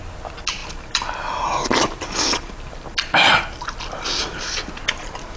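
Close-miked eating of spicy stew: a spoon clicks several times against the bowl, with soft slurping and chewing, and a loud breathy exhale through an open mouth about three seconds in.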